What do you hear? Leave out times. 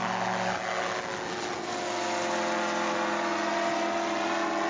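Xenon gyroplane's engine and pusher propeller running at take-off power, growing steadily louder as it rolls along the strip and lifts off.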